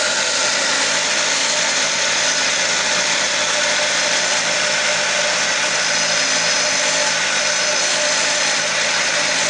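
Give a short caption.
Wood-turning lathe running steadily, its motor humming while a hand-held cutting tool scrapes and cuts grooves into the spinning wooden spindle.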